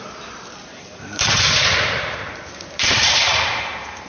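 Two black-powder rifle-musket shots about a second and a half apart, each a sharp report trailing off in a long echo.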